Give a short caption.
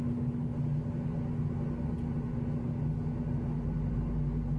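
Steady low drone heard inside the cabin of a Boeing 737 MAX 8 during pushback.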